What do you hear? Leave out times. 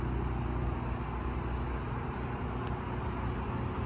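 Steady low hum of an idling engine.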